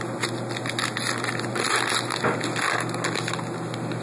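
Foil trading-card pack wrapper crinkling and tearing as it is opened by hand: a run of small crackles, with two louder crackles about two and three seconds in.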